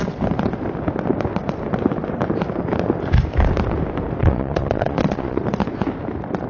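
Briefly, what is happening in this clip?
Fireworks going off without a break: a dense crackle of many small reports, with louder booms now and then.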